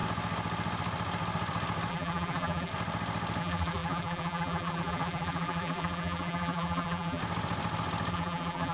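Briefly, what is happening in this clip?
Brait 17 hp single-cylinder petrol engine pull-started on its recoil starter: a couple of quick rope pulls.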